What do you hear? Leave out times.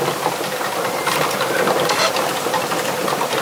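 A wooden exercise wheel spinning as a pet rodent runs in it.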